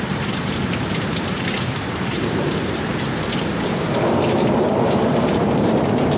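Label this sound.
rain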